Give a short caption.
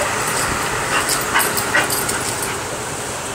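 Two dogs play-wrestling.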